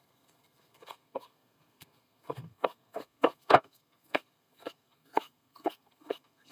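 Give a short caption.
Folding knife blade (ZT 0566CF) slicing through a tomato and knocking on a wooden cutting board: a quick cluster of clicks.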